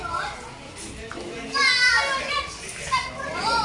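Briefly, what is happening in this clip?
Children's high-pitched voices calling out and shouting at play.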